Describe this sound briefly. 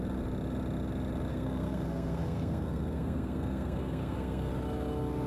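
Small moped engine running steadily at low speed, heard from on board the moped, with the engines of the mopeds and motorcycles riding close behind mixed in.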